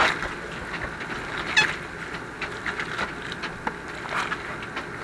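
Gloved hands squeezing and pulling apart smoked pork shoulder in a foil pan: faint wet squelches and scattered small taps. There is one short squeak a little under two seconds in.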